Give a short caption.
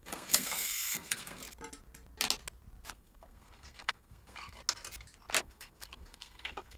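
Close-up bicycle workshop sounds in quick succession: metal clicks, clinks and knocks of a chain, components and hand tools being handled and fitted.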